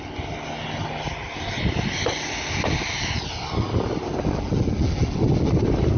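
Electric motor and 22x10 propeller of a large RC Extreme Flight Extra 300 in flight, its whir swelling about one and a half seconds in and easing off again a couple of seconds later. Two sharp clicks come close together in the middle.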